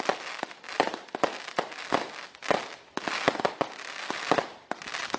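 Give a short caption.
A fireworks display.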